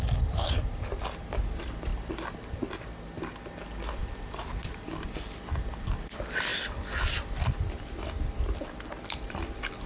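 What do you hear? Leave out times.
A person biting and chewing raw vegetables and a spicy shrimp salad close to the microphone, with irregular crisp crunches and wet mouth sounds.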